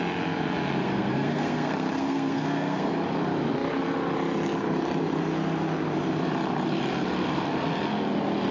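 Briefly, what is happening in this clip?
Strictly Stock dirt-track race cars' engines running at race speed, several at once, their pitch rising and falling as they work through the turns and pass by.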